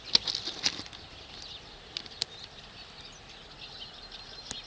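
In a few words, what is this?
pouring water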